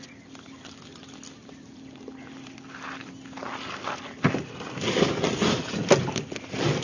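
Water splashing and sloshing, quiet at first, then louder and busier from about halfway through.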